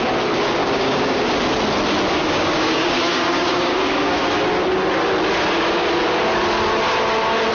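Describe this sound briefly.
A pack of short-track stock cars racing past at speed: several engines overlap, their notes sliding down and rising again as the cars go by.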